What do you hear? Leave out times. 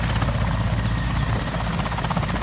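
Mil Mi-17 military helicopter running at take-off power, its main rotor and turbine engines loud and steady as it lifts off the ground and climbs.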